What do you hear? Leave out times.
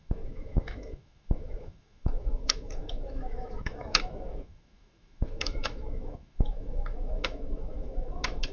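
Irregular sharp clicks and taps of hands and a small screwdriver working on a laptop's motherboard and plastic chassis during disassembly, over a low background hum.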